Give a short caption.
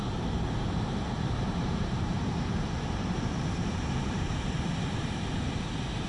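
Pacific Ocean surf breaking on a sandy beach: a steady rush and low rumble of waves, with no single crash standing out.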